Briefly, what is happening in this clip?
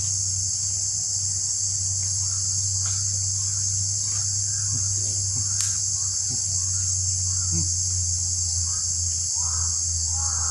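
Steady, high-pitched insect chorus, unbroken throughout, over a faint low hum.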